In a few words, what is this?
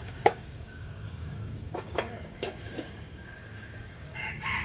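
rooster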